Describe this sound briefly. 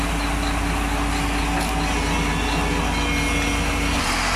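Heavy diesel engines of an excavator and a mired wheel loader running.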